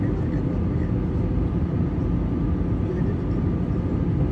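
Airbus A320 cabin noise in flight, heard inside the cabin at a window seat over the wing: the jet engines and the airflow make a steady low rumble, with a faint steady hum above it.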